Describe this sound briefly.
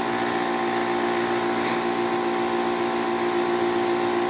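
Laser-fitted 3D printer running a slow laser-cutting pass: a steady, even machine hum with several fixed whining tones from its motors and cooling fan.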